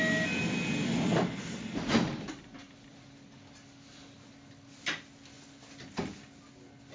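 The doors of a Kintetsu electric commuter train closing: a two-note door chime at the very start, a rush of sliding-door noise ending in a thud about one and a half seconds in. After that a low steady hum from the standing train, broken by two sharp clicks.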